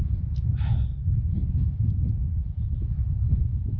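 Wind buffeting the camera's microphone, a steady uneven low rumble, with a brief rustle about a second in.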